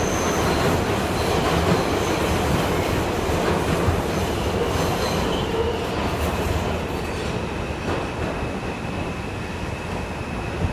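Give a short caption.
R142 subway car running between stations, heard from inside the car: a steady rumble of wheels on rail.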